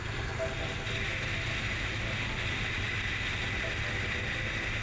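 Motorcycle riding noise: a Kawasaki Versys 650's parallel-twin engine running steadily under wind rushing over the microphone at street speed.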